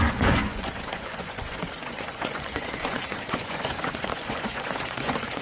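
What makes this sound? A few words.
rain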